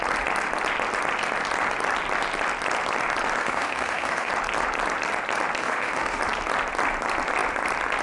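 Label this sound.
applause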